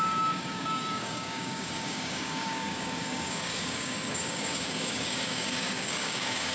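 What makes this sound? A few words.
reversing alarm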